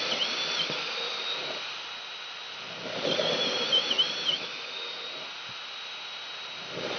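Flex cordless hammer drill in drill mode, trigger held the whole time, boring 3/4-inch holes through a wooden beam one after another. A steady high motor whine runs between holes, with three louder stretches as the bit cuts through the wood (at the start, about halfway, and near the end), the whine dipping and wavering under the load.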